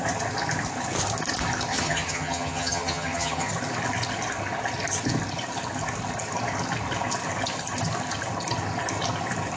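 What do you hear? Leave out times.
Pot of red lentils simmering in a stainless steel saucepan, a steady bubbling hiss.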